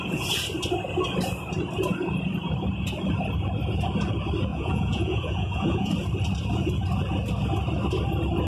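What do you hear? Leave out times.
Steady engine and road rumble heard from inside the cab of a moving vehicle at cruising speed, with scattered light clicks and rattles.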